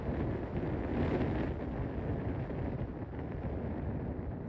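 Wind rushing over the microphone together with road noise from a car driving at speed, a steady rumbling rush.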